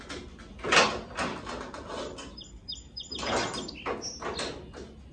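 A steel clamp and a piece of scrap angle steel scraping and clattering against the car body's sheet-metal gutter as they are fitted and set, with a few short high chirps about two and a half seconds in and a sharp knock at the end.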